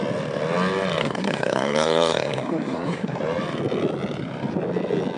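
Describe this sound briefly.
Engine and propeller of an Extra 300 LX radio-controlled aerobatic plane running continuously, the pitch rising and falling as the throttle changes through the manoeuvres.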